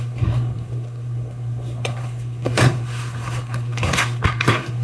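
A paper picture book being handled and its pages turned: soft paper rustling with a few sharp taps and flicks, the loudest about two and a half seconds in.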